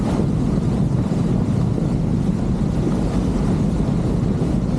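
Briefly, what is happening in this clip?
Motorboat engine running steadily underway, a low, even drone that does not change.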